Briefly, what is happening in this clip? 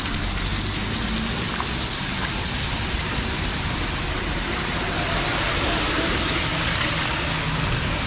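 Heavy rain falling steadily on a wet street, with a low rumble of motor vehicles on the road that comes and goes.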